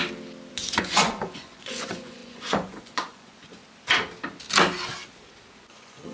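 Large kitchen knife cutting broccoli on a wooden cutting board: about eight or nine sharp, irregular chops as the blade cracks through the stems and hits the board.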